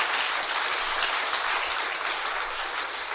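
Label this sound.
audience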